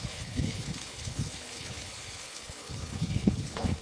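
Diced bell peppers sizzling faintly in sesame oil on a flat-top griddle as a spatula stirs them, under a low, uneven rumble of wind on the microphone.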